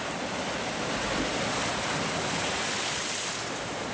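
Rough surf washing over and breaking against a rock breakwater: a steady rushing of water that swells a little in the middle.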